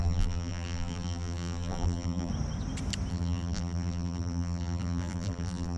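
A steady high-pitched insect drone over a low rumble, with a few light clicks of metal forks against plastic plates.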